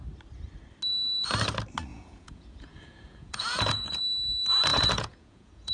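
Cordless drill/driver whining in several start-stop bursts, the longest about a second and a half, as it drives long number two Phillips screws through a plastic refrigerator roof vent cover. There are a few sharp knocks, and a run of clicks near the end.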